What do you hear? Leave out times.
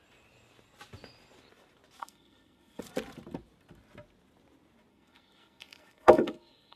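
Irregular wooden knocks and thuds as logs and stakes are handled and set into a log wall.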